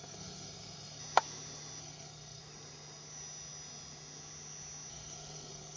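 Steady background of a low hum and a thin high-pitched whine, broken once by a single sharp click about one and a half seconds in.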